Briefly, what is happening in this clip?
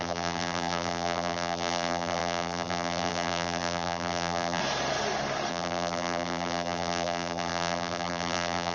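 AgustaWestland AW109 Grand helicopter running on the ground with its main rotor turning. Its twin turbines give a steady whine over the rotor's hum, unchanging throughout.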